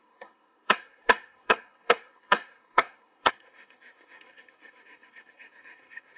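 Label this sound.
hammer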